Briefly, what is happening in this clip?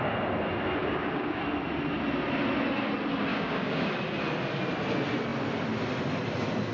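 Boeing 747-400's four turbofan engines at takeoff thrust as the jet climbs out and passes overhead: a steady loud roar.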